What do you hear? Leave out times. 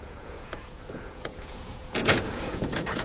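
Water splashing as a hooked bass thrashes at the surface and is scooped into a landing net.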